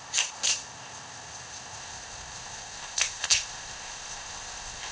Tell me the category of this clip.
Sound effects > Objects / House appliances